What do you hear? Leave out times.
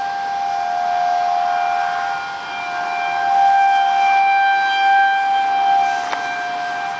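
Outdoor tornado warning sirens sounding a steady tone, a tornado warning signal.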